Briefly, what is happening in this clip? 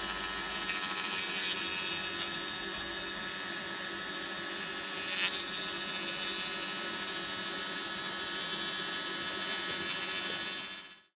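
Hand-held laser cleaning system running steadily with a buzzing hiss and constant hum as it strips heat tint from a weld seam on a metal plate.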